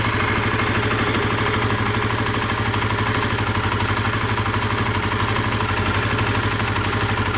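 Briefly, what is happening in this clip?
Honda CBR125R's single-cylinder four-stroke engine idling steadily.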